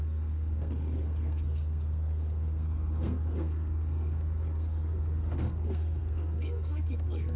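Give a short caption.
Steady low drone of a car's engine and tyres on a wet freeway, heard inside the cabin, with a muffled voice talking over it.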